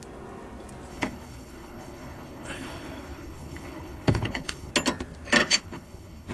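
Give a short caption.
Irregular metallic clicks and knocks from a wrench working the jam nut snug on a new outer tie rod.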